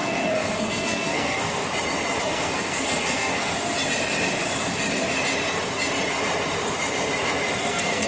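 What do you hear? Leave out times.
Electric multiple-unit suburban train sounding its horn in two long blasts.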